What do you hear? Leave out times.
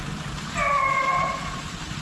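Beagles baying in drawn-out bursts while running a rabbit on its scent trail.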